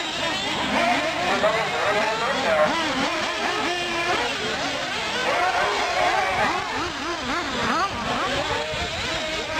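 Several radio-controlled off-road racing buggies running on the track together, their motors revving up and down: many overlapping pitches rising and falling continuously as they accelerate and brake.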